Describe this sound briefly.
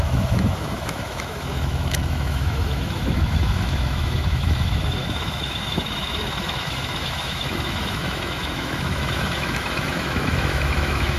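SeaRey LSX amphibious aircraft's pusher engine and propeller running at taxi power as it taxis past. The engine sound swells and eases a few times.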